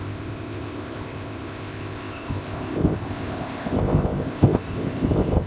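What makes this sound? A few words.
freight train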